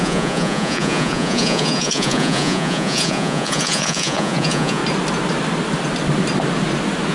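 Trad climbing gear on a harness clinking and jangling as the climber moves: carabiners and cams knocking together in short scattered clinks, with a quick flurry of clinks about three and a half seconds in.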